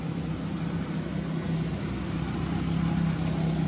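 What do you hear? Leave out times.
A steady low hum of a running engine.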